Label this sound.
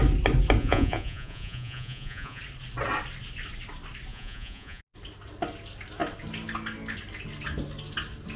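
ladle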